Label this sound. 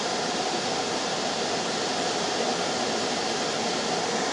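traffic noise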